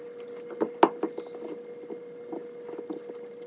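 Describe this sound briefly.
Light handling noises.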